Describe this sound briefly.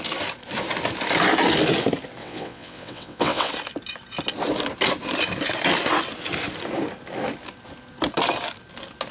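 Potting mix being scooped with a hand scoop from a plastic tub and tipped into small square plastic pots: repeated gritty scraping and rustling of soil, broken by sharp clicks and knocks of the scoop against the plastic tub and pots.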